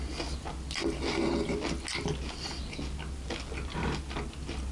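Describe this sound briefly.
Close-miked biting and chewing of KFC crispy fried chicken: the breaded crust crackling and crunching in irregular bites.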